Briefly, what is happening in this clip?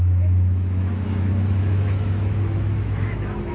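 Road traffic.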